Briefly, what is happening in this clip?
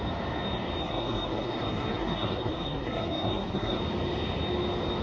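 Airbus A300F4-605R's twin General Electric CF6-80C2A5 turbofans running at low thrust while the freighter taxis, a steady jet noise with a held whine.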